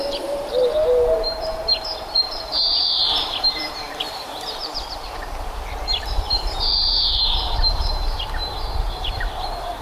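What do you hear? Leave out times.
Nature ambience: birds chirping in short repeated calls, with runs of short low hooting notes. Under them is a wind whistle that slowly rises and falls in pitch over a low wind rumble.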